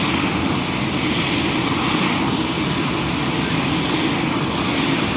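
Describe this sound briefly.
Aircraft engine running steadily on the apron, a constant low rumble with a thin high whine over it.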